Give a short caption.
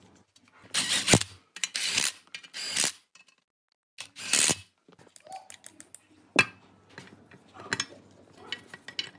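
Sharp metallic clicks and scrapes of compressor parts being handled and fitted into an air compressor crankcase.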